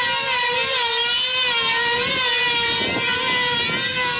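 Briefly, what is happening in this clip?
Two F2D control-line combat model aircraft, their small two-stroke engines screaming at a very high pitch, the pitch rising and falling with each lap as they circle the pilots.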